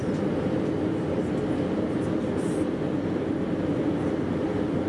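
Steady engine and airflow roar in the passenger cabin of an Airbus A320, even and unbroken.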